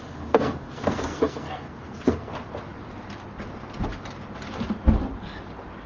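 Knocks, bumps and scuffing of a person climbing in through a window and dropping onto a carpeted floor, with a heavy thump about four and a half seconds in.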